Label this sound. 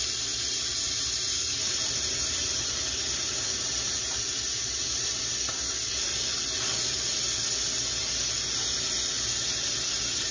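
torch flame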